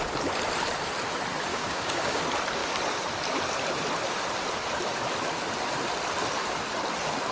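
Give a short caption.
Shallow stream riffle rushing steadily over stones, with a few brief knocks from handling close by.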